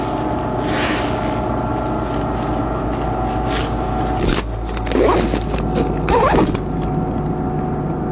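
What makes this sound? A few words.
zipper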